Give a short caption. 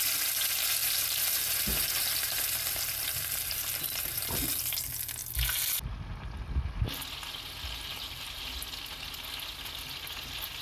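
Bone-in steak sizzling hard in hot oil in a pan, a dense crackling hiss, with a few low knocks.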